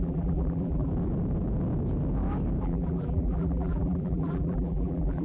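Steady roar of jet engines and airflow inside the cabin of a Southwest Airlines Boeing 737 in flight, loud and unbroken, with faint passenger voices under it.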